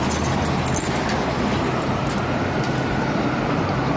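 Steady city street background noise with traffic.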